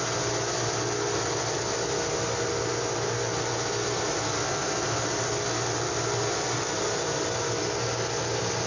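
Steady whooshing air noise, like a ventilation fan, with a faint low mains hum under it.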